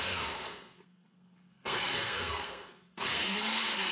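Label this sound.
food processor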